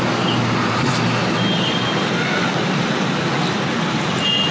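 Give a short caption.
Aquarium pump and filter running with a steady low hum and hiss.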